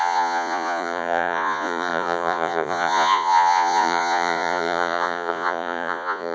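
Audience laughing and chuckling.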